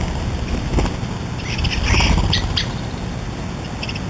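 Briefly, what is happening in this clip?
A brief flutter of wings as European starlings take off from a ground feeder.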